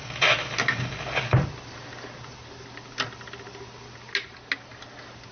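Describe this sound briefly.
Sylvania console record player: a low motor hum under scattered light clicks.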